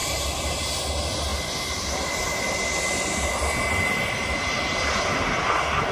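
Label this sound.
jet airliner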